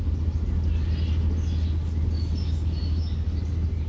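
Outdoor ambience: small birds chirping in short scattered calls over a steady low rumble.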